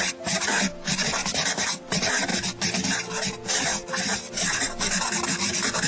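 Writing on paper: rapid, scratchy strokes scribbling across a form, in uneven bursts with short breaks between them.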